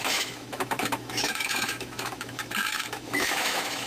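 Wooden jack loom being worked: a boat shuttle passed through the shed, then the beater and treadles knocking. The result is an irregular run of wooden clicks and clacks.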